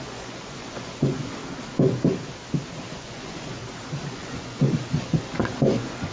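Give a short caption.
Heated Nakwha burning iron dabbing and pressing on hanji paper.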